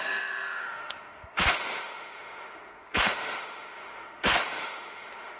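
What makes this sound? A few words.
pistol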